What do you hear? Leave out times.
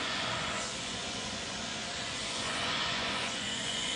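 Steady noise of a private jet's engines running.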